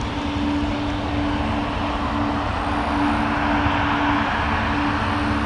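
Boeing 737-800's CFM56-7B jet engines running at low power as the airliner taxis and turns on the runway: a steady jet rush over a low rumble and hum, swelling a little about halfway through.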